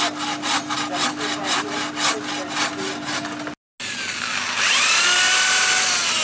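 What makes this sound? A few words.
power tools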